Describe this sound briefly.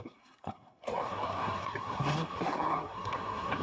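Wood lathe running with a steady hum while a hand-held turning tool scrapes and cuts a spinning wooden jar blank, shaping its outside and hollowing its mouth. The cutting comes in uneven scrapes.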